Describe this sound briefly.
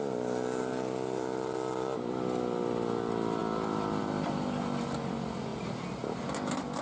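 Heavy road traffic passing close by: truck engines and tyres.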